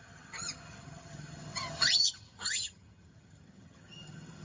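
Macaques giving a few short, high-pitched squeals in the first three seconds, each falling in pitch, followed by a few faint chirps near the end.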